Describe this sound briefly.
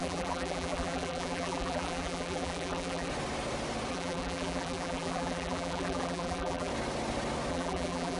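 Vertical sawmill band saw running and cutting through a dry log.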